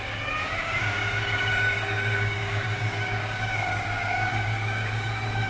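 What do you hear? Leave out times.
Electric drive of a motorhome's entertainment slide-out room running as the room extends.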